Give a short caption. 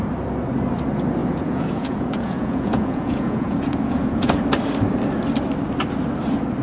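Steady low rumble of distant traffic.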